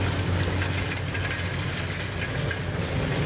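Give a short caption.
Hitachi 870 LCR demolition excavator's six-cylinder Isuzu diesel running steadily with a deep hum.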